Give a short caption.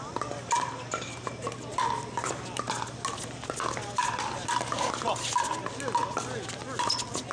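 Pickleball paddles striking a hard plastic ball: many short, sharp pops at irregular intervals. People talk in the background.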